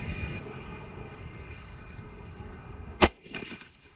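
A single gunshot from a bolt-action 8mm Mauser rifle firing a 1975 Romanian surplus round, about three seconds in and by far the loudest sound. Before it, a short click near the start as the bolt is worked, over steady low background noise.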